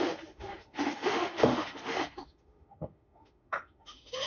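Ice cubes scooped with a metal cocktail shaker tin from a freezer ice bin: two rattling, scraping scoops, then a few separate clinks and knocks.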